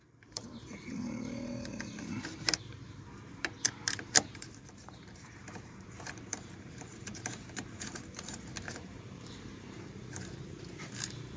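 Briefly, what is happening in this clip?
Sharp clicks, taps and scrapes of a screwdriver working against the plastic housing of a steering column's turn-signal and wiper switch as it is pried loose.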